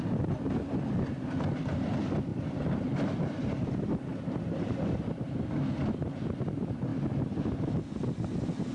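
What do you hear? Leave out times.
Train running, heard from the front of the moving train: a steady rumble with wind buffeting the microphone and a few clacks from the wheels over track joints and switches.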